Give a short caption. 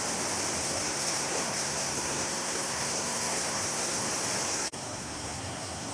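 Shallow rocky mountain stream rushing and splashing over boulders in small cascades, a steady full rush of water.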